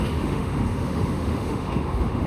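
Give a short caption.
Low rumble of a commuter train and a freight train rolling on, with road cars passing close by.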